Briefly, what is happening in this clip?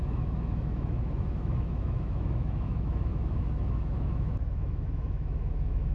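Train running with a steady low rumble.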